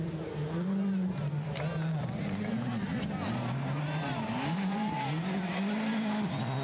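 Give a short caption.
Turbocharged four-cylinder World Rally cars driven hard on gravel, the engine note rising and dropping over and over through gear changes and corners, with tyres sliding on loose gravel.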